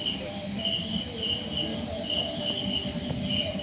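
Crickets and other night insects: a steady high trill with short chirps repeating a few times a second.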